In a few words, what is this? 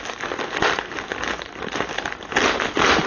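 plastic bag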